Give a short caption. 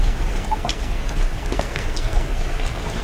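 Outdoor nature ambience: a steady low rumble with scattered faint ticks and clicks.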